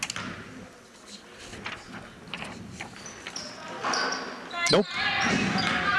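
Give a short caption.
Basketball bouncing a few times on a hardwood gym floor as the shooter dribbles at the free-throw line.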